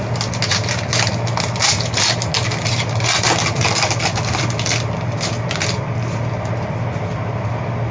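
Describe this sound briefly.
Foil trading-card pack and cards being handled.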